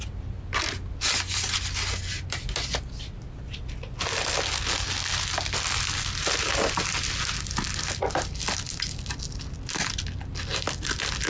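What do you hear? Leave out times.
Bubble-wrap packaging being handled and cut open with scissors: crinkling and tearing plastic with scattered sharp clicks.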